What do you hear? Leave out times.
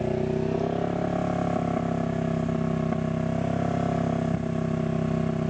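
Polaris Ranger XP 1000's 999 cc twin-cylinder engine through a Speedwerx L2 Comp aftermarket muffler, idling with a steady pulsing exhaust note.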